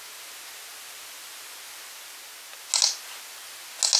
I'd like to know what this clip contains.
Sound effects > Objects / House appliances
Mouse click
Clicking and scrolling with mice
computer, mouse